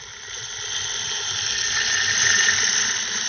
Sound effects > Natural elements and explosions
Enhanced: 467285 xfixy8 water-freezing
Enhancement and/or distortion of 467285. Used for a story to indicate freezing air.